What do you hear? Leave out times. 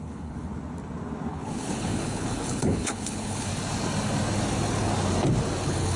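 A few sharp clicks over a low hum.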